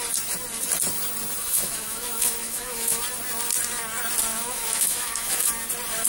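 A bee buzzing in a steady, slightly wavering drone. Short crisp crackles come about once a second as a plastic uncapping scraper cuts through the wax cappings of a honeycomb.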